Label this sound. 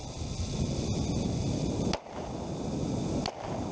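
pistol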